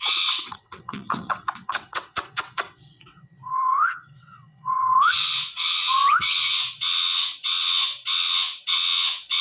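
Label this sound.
parakeet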